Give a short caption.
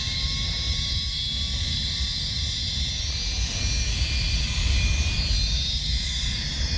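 Zipline trolley pulleys running along a steel cable, a steady high whir and hiss, with wind rumbling on the microphone.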